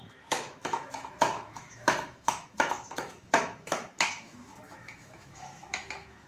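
A stick pounding wood apple pulp in a small steel tumbler: a quick run of knocks, about three or four a second, that stops a little past three and a half seconds in, followed by a couple of lighter knocks near the end.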